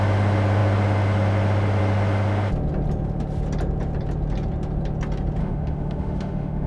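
Bus engine running, heard from inside the cabin: a steady low hum that starts abruptly and changes to a lower, rougher rumble about two seconds in, with faint scattered clicks and rattles.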